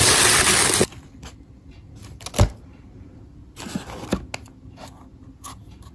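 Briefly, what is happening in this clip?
Paper takeout packaging being handled: a low rumble.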